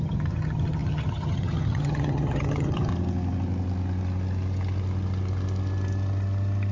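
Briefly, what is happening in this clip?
Chevrolet Niva's engine running hard at high, steady revs as the SUV crawls through deep mud ruts.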